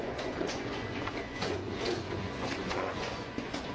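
Plockmatic BM200 booklet maker running as it takes in a hand-fed set of sheets: a rapid, irregular series of mechanical clacks and knocks over a steady motor hum.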